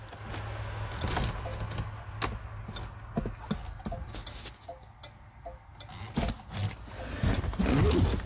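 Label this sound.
handling noise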